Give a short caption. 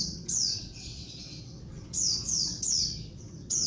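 A female white-eye (pleci) calling noisily and without let-up, in short high-pitched notes grouped in quick runs of two to four. These are the calls a female gives to summon a male, used here as a lure to get males singing.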